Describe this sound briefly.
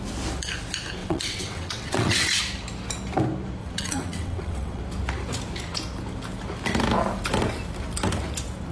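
Close-up eating sounds: a person chewing stir-fried meat and squid with wet mouth clicks, and chopsticks clicking against a plate, in irregular short clicks over a low steady hum.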